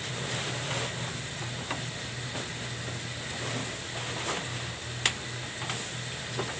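Goats moving and feeding in a wooden-slatted pen: scattered sharp clicks and knocks, the loudest about five seconds in, over a steady low hum.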